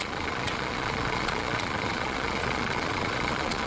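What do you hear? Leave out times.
An engine idling steadily.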